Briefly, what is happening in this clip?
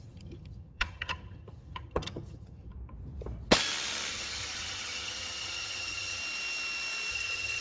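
Pneumatic air ratchet spinning out 15 mm engine bracket bolts.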